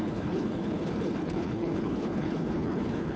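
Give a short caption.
Steady, loud jet-engine and cabin noise from inside a Boeing 737-800 taxiing on the ground, its CFM56-7B engines at low thrust.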